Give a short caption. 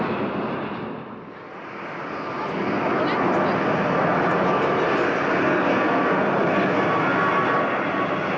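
Jet engines of a Swiss Airbus A330 at takeoff power as it lifts off and climbs away.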